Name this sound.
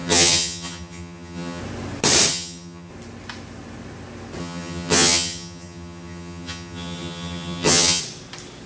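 rifle gunshot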